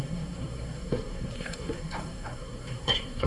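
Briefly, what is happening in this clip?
Stainless steel gooseneck kettle and its lid being handled on a counter.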